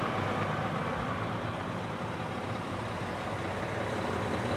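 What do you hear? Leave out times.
Heavy trucks driving past with their diesel engines running loudly. The engine tone swells and fades as they go by.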